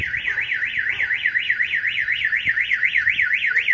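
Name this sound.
car alarm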